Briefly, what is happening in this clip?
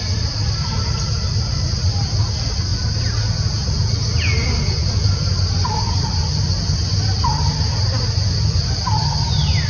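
A steady, high-pitched insect chorus, with a few short chirps and falling whistles from birds scattered through it, over a low steady hum.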